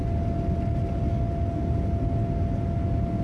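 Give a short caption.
Boeing 787-9's GEnx turbofan engines at takeoff thrust, heard inside the cabin over the wing during the climb-out: a steady low rumble with a steady high hum.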